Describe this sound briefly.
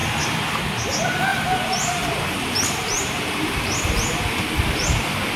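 A small bird chirping.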